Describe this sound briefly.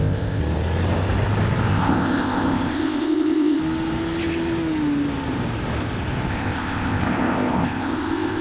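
Yamaha Exciter 150's single-cylinder engine accelerating hard from a rolling start, geared short with a 15-tooth front sprocket and 47-tooth rear.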